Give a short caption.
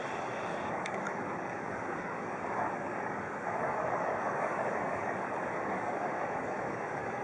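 A river towboat under way.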